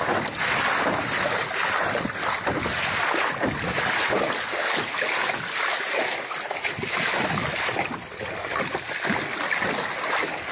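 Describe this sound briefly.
Water splashing and lapping against the hull of a small sailboat under way, with wind buffeting the microphone. The splashes come irregularly over a steady hiss.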